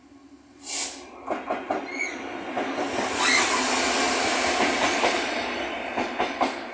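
Freightliner Class 66 diesel locomotive, with its EMD two-stroke V12 engine, passing close by. Its noise builds to a loud rush in the middle and fades towards the end, with a short hiss about half a second in and a few sharp clicks of wheels over rail joints.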